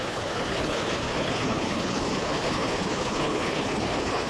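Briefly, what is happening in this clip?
Creek whitewater cascading over rock close by, a loud steady rush.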